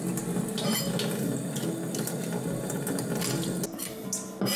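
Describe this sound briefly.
Kitchen tap running into a stainless steel bowl in the sink as a whole seabream is rinsed and rubbed by hand.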